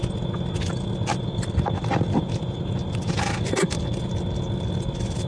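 Kitchen knife cutting raw bone-in beef on a wooden cutting board: scattered soft clicks and taps of the blade against meat, bone and board, the sharpest about three and a half seconds in, over a low steady hum.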